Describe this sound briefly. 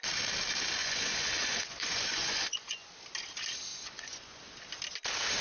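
A handheld power shear trimming the edge of a sheet-metal panel.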